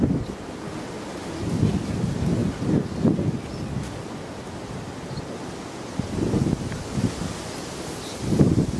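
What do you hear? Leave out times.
Wind buffeting the microphone in irregular low gusts, with quieter lulls between.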